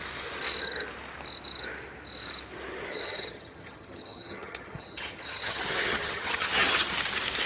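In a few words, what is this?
rustling plants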